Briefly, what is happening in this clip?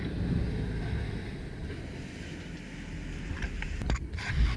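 A small fishing boat's engine runs with a low, steady rumble.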